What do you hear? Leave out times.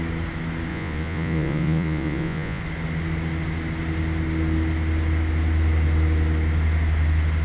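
Steady low hum and hiss.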